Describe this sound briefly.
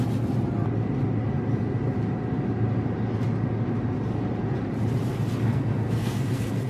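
Clear plastic produce bag rustling in several short bursts as plums are picked and dropped into it, over a steady low background rumble.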